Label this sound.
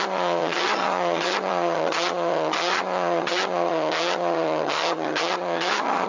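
car engine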